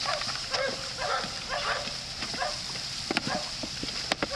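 Dogs barking in play, short calls again and again, over the steady hiss of a sprinkler spraying water, with a couple of sharp clicks near the end.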